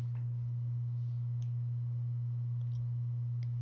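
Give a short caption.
A steady low hum, one unchanging tone, with a couple of faint ticks over it.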